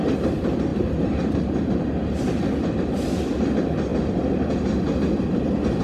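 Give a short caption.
A train rolling past, a steady low rumble of its wheels on the rails with a few faint clicks.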